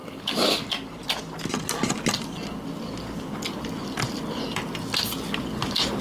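Close-up eating sounds: chewing and crunching mouthfuls, with irregular sharp clicks and crackles.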